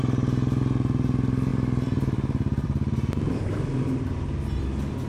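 Motorcycle engine running under throttle as the bike pulls away, with a fast, steady exhaust beat; the engine note shifts about three and a half seconds in, then settles again.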